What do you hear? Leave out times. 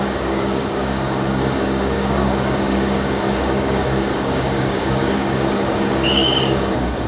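Giant stage wind-machine fan blowing hard.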